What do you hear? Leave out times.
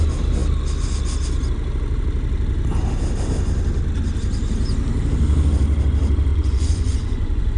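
Honda NC700X's parallel-twin engine running at low speed under a gentle throttle, a steady low note that rises and eases a little.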